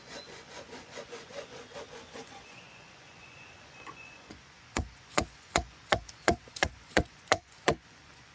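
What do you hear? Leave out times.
Wooden frame bow saw cutting through a thin birch pole in quick back-and-forth strokes, in three spells with pauses between.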